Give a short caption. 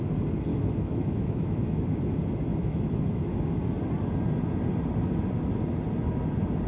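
Airliner cabin noise on approach: a steady rumble of jet engines and rushing air.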